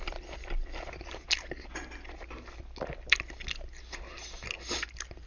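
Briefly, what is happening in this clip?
Close-miked chewing of a Burger King Original Chicken Sandwich with extra lettuce: wet mouth sounds broken by irregular sharp crunches as the breaded chicken and lettuce are bitten and chewed.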